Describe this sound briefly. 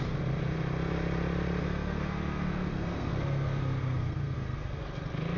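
Motorcycle engine running as the bike rides along, its note rising and falling several times with the throttle.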